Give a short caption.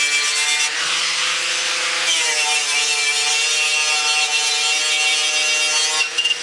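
Electric angle grinder with a wire wheel brush running steadily, its motor whine under the scratch of the wire bristles scouring the painted metal grille of a 1953 Ford F100 truck, stripping it to check for rust before primer.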